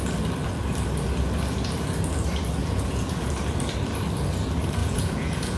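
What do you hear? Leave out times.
Raindrops dripping into a basement: many small, irregular drips over a steady low background rumble.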